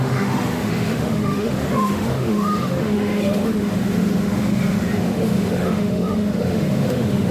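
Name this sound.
jet ski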